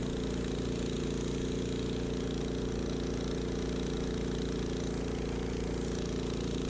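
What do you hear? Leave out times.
Craftsman snowblower's small engine running steadily under load while it chews through deep snow and throws it out the chute.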